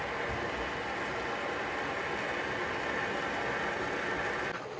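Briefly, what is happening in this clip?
Water gushing steadily from the open bottom valve of a 275-gallon IBC tote and splashing onto sandy ground as the tote is rinsed out with a hose.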